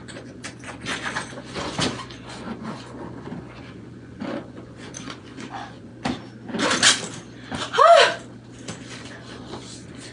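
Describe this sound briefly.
Scattered rustling, light clinks and knocks of belongings being handled and packed.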